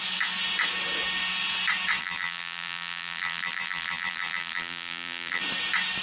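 Radio transmitter beeping once for each tap of its plus key while the steering end point is raised: about twenty short, identical high beeps, some spaced out and some in quick runs of several a second.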